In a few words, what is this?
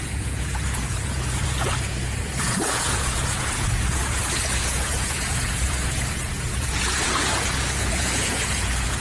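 sea waves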